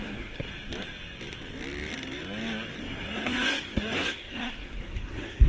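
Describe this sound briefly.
Dirt bike engine being ridden hard over rough trail, revving up and down over and over as the throttle is worked, with frequent knocks and clatter.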